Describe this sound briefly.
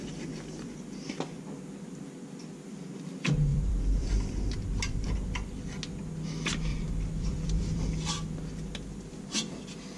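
Scattered light metallic clicks and rubbing as a rear disc-brake caliper and its slide pin are handled and fitted by hand.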